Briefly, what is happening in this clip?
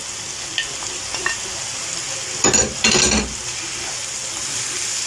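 Shrimp and diced vegetables sizzling steadily in a frying pan while being stirred with a wooden spoon.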